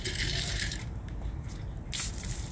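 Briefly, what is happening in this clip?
Sandhill cranes' bills tapping on concrete as they peck scattered seed: light clicks.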